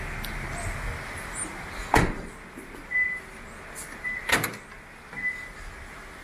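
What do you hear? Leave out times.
Doors of a 2015 Lexus ES350 sedan being shut with solid thuds.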